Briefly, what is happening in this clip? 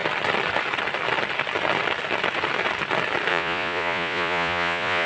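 Heavy rain falling steadily onto standing floodwater, drops striking the water's surface.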